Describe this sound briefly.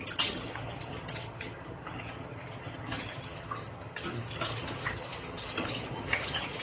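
Masala-coated fish slices shallow-frying in oil in a nonstick pan.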